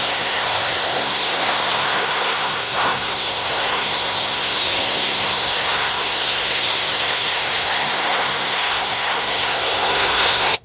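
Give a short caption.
Gravity-fed sandblaster gun blowing bicarbonate soda with compressed air onto a motorcycle's cast aluminium frame: a loud, steady hiss.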